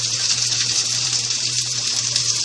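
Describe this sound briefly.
Green beans and garlic sizzling in butter in a nonstick frying pan.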